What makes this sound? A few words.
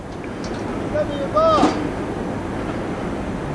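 voice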